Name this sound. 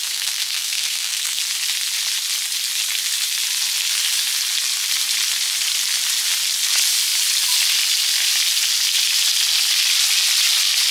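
frying meat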